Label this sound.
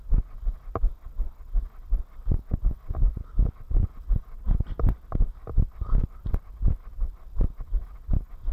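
footsteps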